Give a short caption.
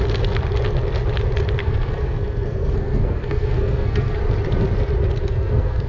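E-bike riding over tarmac, heard from a camera on the bike: wind rumbling on the microphone, a steady whine from the electric motor, and scattered light rattles over the bumps.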